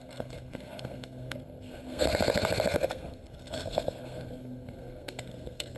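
Airsoft rifle firing one short full-auto burst of about a dozen rapid, evenly spaced shots, lasting under a second, about two seconds in.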